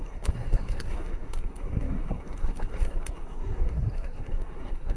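Bicycle riding noise picked up by a camera clamped to the bike frame: a continuous low rumble of tyres and wind that swells about once a second, with scattered sharp clicks and rattles from the bike. Two faint high falling whistles, at the start and about four seconds in.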